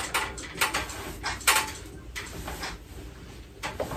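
Irregular light clicks and knocks, a few each second, from a metal power tower (pull-up and dip station) as it takes a person's weight during dips and knee raises.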